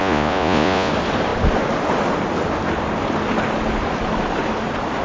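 Steady rush of river whitewater through a rapid, with one low thump about one and a half seconds in.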